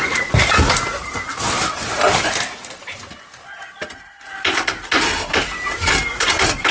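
Chickens clucking and calling, with one longer drawn-out call about two and a half seconds in, among scattered sharp knocks and clatter.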